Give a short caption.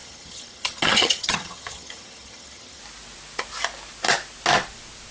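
Stamping supplies being handled and set down on a craft table: irregular clacks and taps of clear acrylic stamp blocks, plastic ink pad cases and thin metal dies, coming in small clusters with short quiet gaps.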